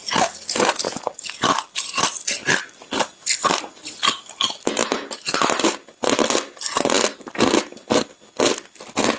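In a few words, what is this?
ice chewing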